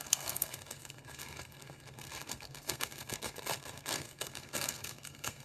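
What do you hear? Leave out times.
White plastic poly mailer bag crinkling as it is handled and cut open with scissors.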